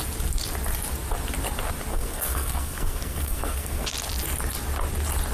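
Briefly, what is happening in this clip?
Close-miked eating sounds: chewing and mouth smacks as chicken biryani and chicken are eaten by hand, heard as many short sharp clicks over a steady low hum.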